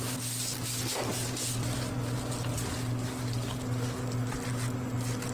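Food-stall kitchen noise: a steady low machine hum under a hiss that swells for about a second near the start, with a few sharp clicks.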